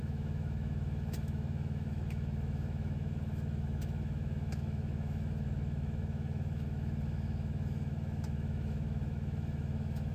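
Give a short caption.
Steady low drone of a truck's diesel engine idling, heard from inside the cab, with a few faint clinks of dishes and utensils.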